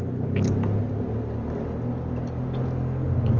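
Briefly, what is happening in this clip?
Close-miked chewing with wet, squishy mouth sounds and a few sharp clicks, over a low steady drone.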